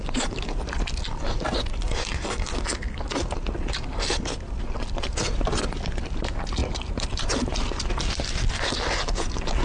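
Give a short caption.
Close-miked eating of cooked shrimp: crunchy bites and chewing.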